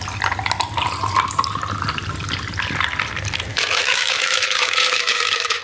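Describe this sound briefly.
A drink poured from a can over ice into a glass jar mug, with crackling and small ticks as it fills.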